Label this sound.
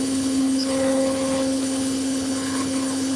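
CNC router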